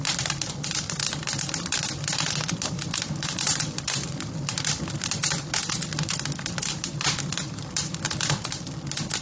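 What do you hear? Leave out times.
Crackling fireplace sound, a dense run of quick irregular pops and snaps over a low steady hum.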